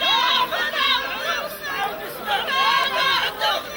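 Several voices overlapping at once in chatter and short calls.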